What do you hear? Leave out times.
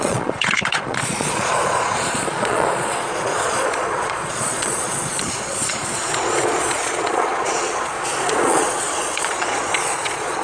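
Aerosol spray paint can hissing as paint is sprayed, over steady outdoor noise.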